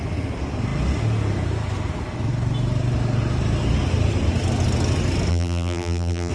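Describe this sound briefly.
Road traffic passing close by.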